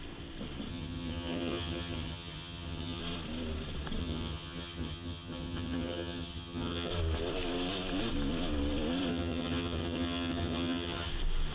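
Dirt bike engine revving up and down with the throttle while riding, its pitch wavering constantly; it eases off about six seconds in and again shortly before the end, then picks back up.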